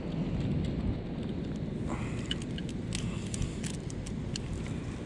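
Steady low rumble of wind buffeting the microphone at the shore. From about one and a half seconds in come scattered sharp clicks of mussel shells as gloved hands twist a mussel free from the clump on the rocks.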